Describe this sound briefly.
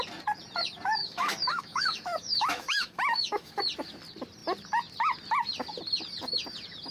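A young animal peeps continuously.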